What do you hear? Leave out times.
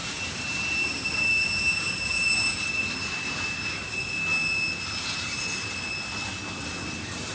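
Norfolk Southern coal hopper cars rolling past with a steady low rumble of steel wheels on rail.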